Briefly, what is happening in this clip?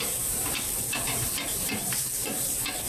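Scallion pancake frying in oil on a metal griddle, sizzling steadily, with a metal spatula scraping and clicking against the pan.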